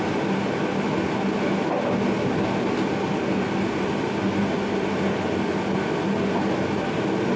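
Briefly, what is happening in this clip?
Electric passenger train running, heard inside the driver's cab: a steady rumble of wheels on rail with a constant hum.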